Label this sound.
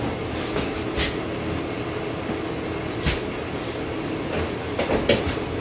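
panel cover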